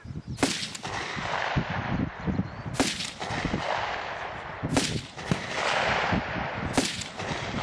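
AK-pattern assault rifle fired in single shots: four sharp cracks about two seconds apart, each trailing off in a long echo. A fainter crack follows shortly after the third.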